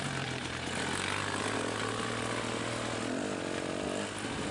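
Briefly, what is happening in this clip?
Dirt bike engines running at trail-riding speed, their pitch rising and falling with throttle and gear changes.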